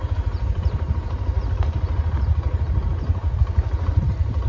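Small motorcycle engine running as it rides, a low fluttering rumble with wind buffeting the microphone.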